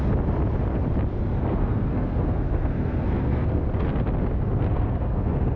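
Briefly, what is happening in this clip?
Wind buffeting the microphone while riding on a moving motorcycle, with the motorcycle's engine and road noise underneath.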